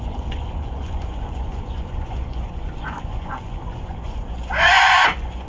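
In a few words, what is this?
cockatoo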